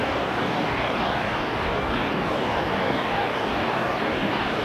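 Creek water rushing steadily over a shallow riffle, an even, unbroken hiss.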